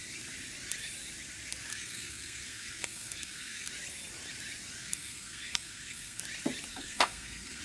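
Wood campfire crackling, with scattered sharp pops, the loudest a little before the end, over a steady chorus of evening insects chirping.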